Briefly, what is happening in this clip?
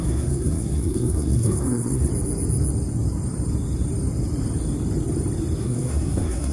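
Outdoor ambience.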